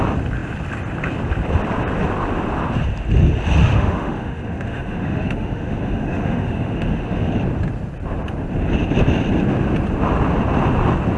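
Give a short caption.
Wind rushing over an action camera's microphone during a downhill ski run, mixed with the hiss and scrape of skis on packed snow, rising and falling from turn to turn.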